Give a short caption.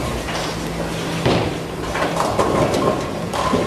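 Bowling alley din: knocks and clatters of balls and pins from the lanes, heard several times, over a steady hum of pinsetter and ball-return machinery.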